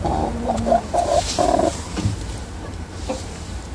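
Rooster clucking: a run of about five short clucks in the first two seconds, then it falls quiet.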